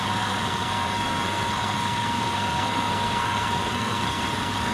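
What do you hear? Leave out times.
HAFCO AL336 metal lathe running steadily, a low hum with a steady high whine.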